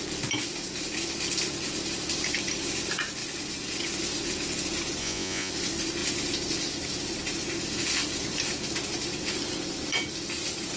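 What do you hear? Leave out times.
Hand-held lime squeezer at work on lime halves.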